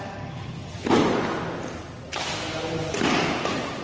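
Badminton rackets striking the shuttlecock during a rally: two sharp hits about a second and a quarter apart, each ringing on briefly in the echo of a large hall.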